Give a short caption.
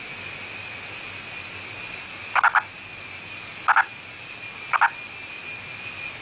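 Indian purple frog (Nasikabatrachus sahyadrensis) calling.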